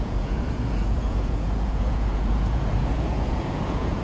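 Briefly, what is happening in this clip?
Busy city street traffic: buses, taxis and cars running and passing in a steady, loud mix with a deep hum, and passers-by talking in the background.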